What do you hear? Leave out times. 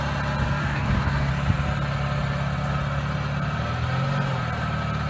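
Suzuki Sidekick's four-cylinder engine running as it is driven over gravel.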